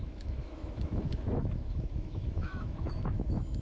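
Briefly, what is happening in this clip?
Wind buffeting a helmet or handlebar action camera's microphone while a mountain bike rolls along a concrete road, a steady low rumble.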